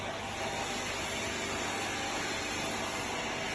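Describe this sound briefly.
Steady machine noise with a low hum, even throughout.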